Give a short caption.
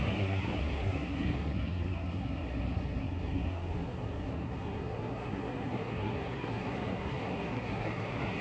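Pacific Ocean surf breaking and washing up a sandy beach.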